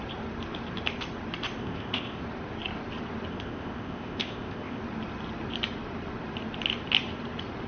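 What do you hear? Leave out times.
Close-up eating sounds: chewing with scattered sharp clicks and crackles.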